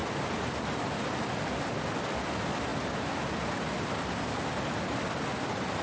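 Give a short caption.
Waterfall: a steady rush of falling water, even and unbroken throughout.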